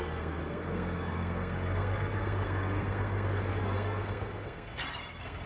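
A vehicle engine running with a steady low drone that swells louder in the middle and eases off about four and a half seconds in, followed by a short hiss.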